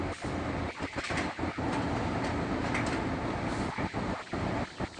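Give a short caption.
Steady mechanical din of a large industrial laundry, with big washers and dryers running and a wheeled metal laundry cart being pushed over a tiled floor.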